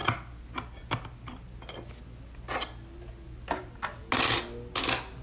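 Hard plastic card cases clicking and knocking against each other and against clear acrylic display stands as they are lifted and set down: scattered light taps, with the two loudest knocks close together near the end.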